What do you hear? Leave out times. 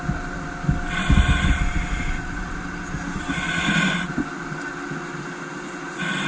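Fire-truck machinery, engine and hydraulics, running with a steady hum.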